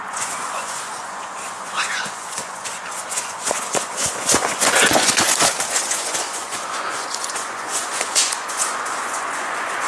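Running footsteps crunching and rustling through woodland ferns and leaf litter, growing louder and closest about halfway through, then fading.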